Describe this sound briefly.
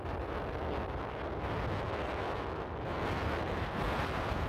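Wind buffeting the microphone over the steady low rumble of a heavy diesel dump truck's engine running.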